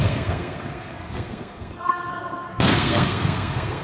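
A volleyball struck hard in a spiking drill: one sharp smack about three seconds in that rings on in a large hall, with a player's voice calling out just before it.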